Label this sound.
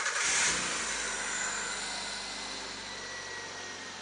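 car engine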